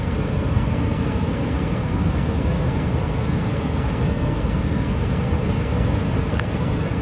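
Steady low outdoor background rumble, with one faint short tick near the end.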